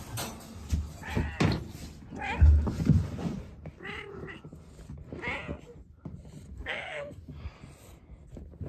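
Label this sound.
cat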